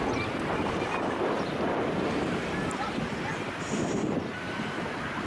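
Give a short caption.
Wind buffeting the microphone in uneven gusts over a steady wash of distant surf, with faint far-off voices.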